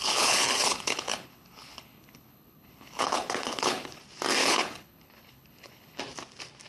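Bubble-wrap packaging crinkling and packing tape being peeled off as a package is unwrapped, in three bursts of rustling and ripping with smaller rustles near the end.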